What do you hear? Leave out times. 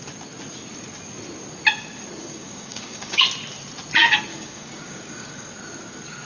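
Guinea fowl calling.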